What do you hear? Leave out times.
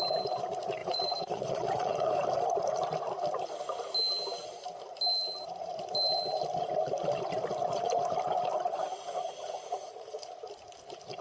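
Scuba diver's exhaled bubbles from the regulator, heard underwater.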